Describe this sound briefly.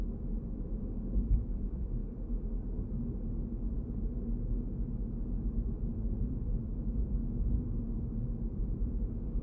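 Steady low rumble of a car's road and engine noise, heard from inside the cabin while driving at an even pace.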